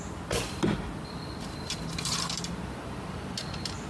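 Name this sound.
recurve bow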